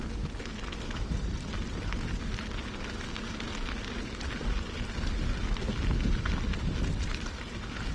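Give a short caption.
Mountain bike tyres rolling along a leaf-strewn dirt trail, a steady crackle of leaves and grit under the wheels over a low rumble.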